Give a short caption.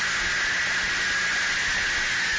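Snowmobile running at a steady speed, heard as a loud, even hiss of engine, track and rushing air with a faint low engine hum underneath and no change in pitch.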